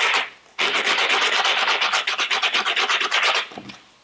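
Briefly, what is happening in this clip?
Sandpaper rubbed by hand over a beech plywood panel: a few faint ticks.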